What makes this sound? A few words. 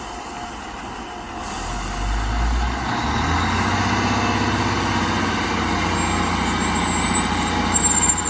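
diesel train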